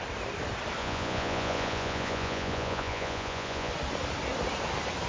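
Ocean surf washing onto a beach, a steady rush of small breaking waves, with wind buffeting the microphone.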